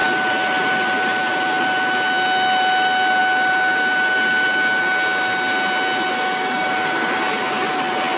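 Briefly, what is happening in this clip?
Water rushing out of a concrete dam's discharge gates, with a steady siren tone held at one pitch over the rush.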